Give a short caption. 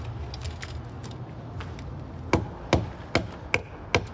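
Claw hammer striking the metal mounting bracket of a recessed can-light housing, fastening it to a wooden rafter.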